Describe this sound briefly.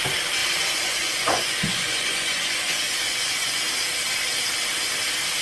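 Bathroom sink tap turned on and running steadily into the basin, with a couple of light knocks from things handled at the sink.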